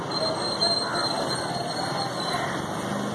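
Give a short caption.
Crows cawing.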